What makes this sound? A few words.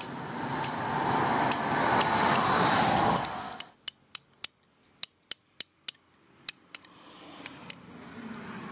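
chisel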